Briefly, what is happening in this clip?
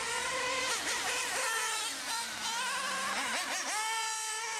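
Nitro radio-controlled cars racing, their small glow-fuel engines making a high-pitched whine that wavers up and down with the throttle.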